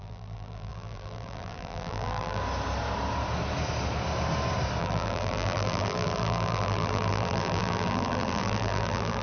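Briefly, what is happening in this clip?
Off-road 4x4 engine working under load through mud.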